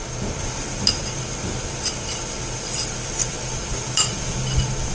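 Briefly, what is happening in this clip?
Metal fork clinking against a ceramic bowl as a toddler picks up avocado cubes.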